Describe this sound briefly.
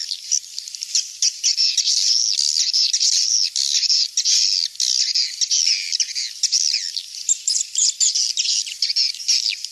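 Swiftlet lure call: a recording of swiftlets twittering, dense rapid high chirps running on without pause, thin with no low end. It is the call sound played through tweeters to draw swiftlets into a swiftlet nesting house.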